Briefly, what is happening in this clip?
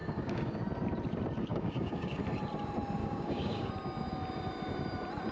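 Electric go-kart's motor whining, its pitch rising and falling with speed, over a steady rumble of noise.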